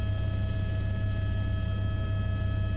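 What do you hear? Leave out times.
Helicopter heard from inside the cabin in flight: a loud, steady low drone of rotors and engine with several steady high whining tones over it.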